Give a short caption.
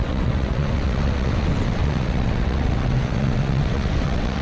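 Water pouring through McNary Dam's spillway gates, heard across the river as a steady rushing noise, with wind rumbling on the microphone.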